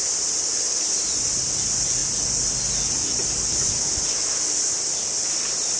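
Steady high-pitched drone of an insect chorus outdoors, unbroken throughout.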